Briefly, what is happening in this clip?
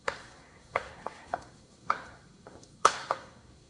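Kitchen knife chopping hard-boiled eggs on a plastic cutting board covered with plastic wrap: quiet, sharp taps of the blade on the board, irregular and in short runs.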